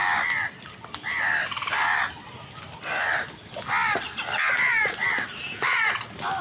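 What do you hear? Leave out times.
A flock of house crows cawing harshly and repeatedly while competing for food, about nine calls, some overlapping.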